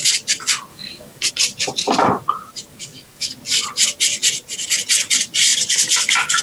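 A paintbrush scrubbing paint onto paper in short, quick, faint swishing strokes, coming faster in the second half. A brief soft thump a little over one and a half seconds in.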